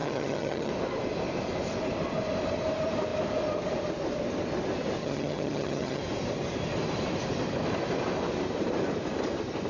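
Covered hopper cars of a freight train rolling past at trackside: a steady rumble and clatter of steel wheels on the rails. A faint whine rides over it for a couple of seconds about two and a half seconds in.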